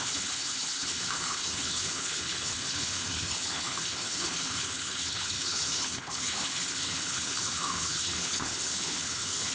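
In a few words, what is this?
running water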